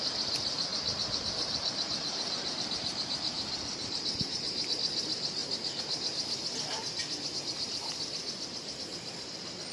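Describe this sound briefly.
A chorus of insects shrilling in a steady, high, fast-pulsing drone, over a faint rushing noise.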